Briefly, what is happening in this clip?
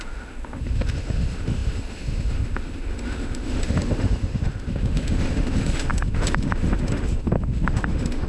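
Mountain bike running down a rough enduro trail, heard up close on the bike: tyres rolling over rock and dirt, with many sharp rattles and knocks from the bike, and wind rumbling on the microphone.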